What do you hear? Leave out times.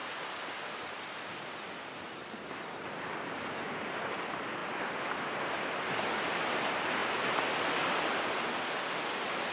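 Ocean surf breaking and washing up a sandy beach in a steady rush.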